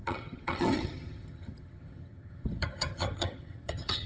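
Tire changer's metal mount/demount head being set against a wheel rim: a sharp metal clank with ringing about a second in, then a quick run of lighter clicks and knocks near the end.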